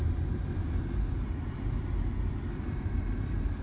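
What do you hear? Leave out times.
Low, steady rumble of a car driving on an unpaved gravel road, heard from inside the cabin: engine and tyre noise.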